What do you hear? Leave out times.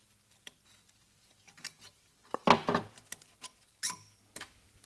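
Sealing rings being pried off a 48RE automatic transmission's shaft and small parts handled on the bench: scattered light clicks and clinks.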